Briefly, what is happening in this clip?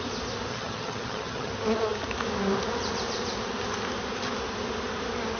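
Honeybees buzzing steadily around an opened hive as their brood frames are lifted out: a continuous low hum.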